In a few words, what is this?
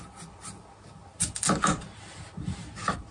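knife chopping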